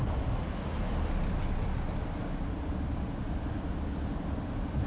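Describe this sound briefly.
Car being driven: steady low engine and tyre road noise.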